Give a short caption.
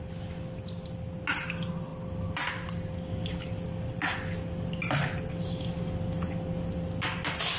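Metal fork and spoon clinking and scraping against a ceramic plate while mixing a wet mash of eggplant, sardines and egg, with soft squishing between.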